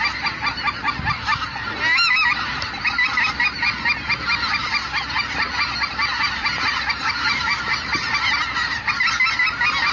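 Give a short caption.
A large flock of flying geese calling, a dense steady chorus of many overlapping honks. Now and then a louder single call stands out from the rest.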